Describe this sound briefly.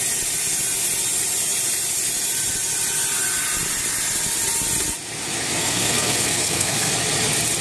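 Log band sawmill running, its band blade sawing through a squared teak log with a steady hissing, rasping noise.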